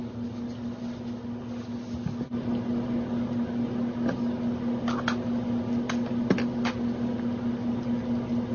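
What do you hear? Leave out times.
A steady low hum with light crinkles and clicks from hands rolling a hemp wrap.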